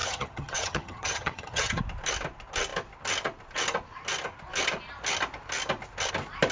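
Hand ratchet being worked back and forth to tighten the bolt holding the battery negative (earth) cable terminal. It makes a steady run of clicking strokes, about three a second.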